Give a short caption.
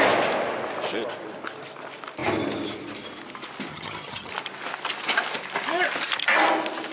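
Explosive breaching charge detonating on a steel door.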